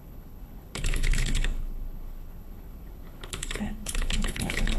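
Typing on a computer keyboard: a short run of rapid keystrokes about a second in, then a longer run in the second half.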